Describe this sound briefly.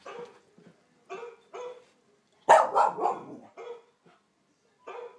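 Wheaten terrier barking repeatedly at a dog on the television.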